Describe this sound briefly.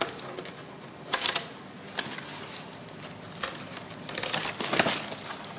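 Protective cover sheet and its tape tabs being peeled off an LCD monitor's screen, crinkling in several short bursts.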